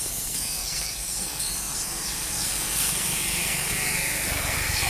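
Outdoor village ambience: a steady low rumble with a few faint high bird chirps, the rumble growing a little louder near the end.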